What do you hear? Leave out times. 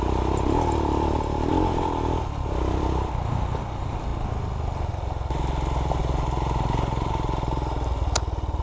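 Royal Enfield Himalayan's single-cylinder engine running as the motorcycle is ridden, its note shifting several times with the throttle.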